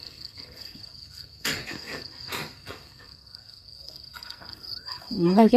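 Insects trilling: one steady, high-pitched continuous note. A couple of soft knocks come about one and a half seconds apart, around the middle.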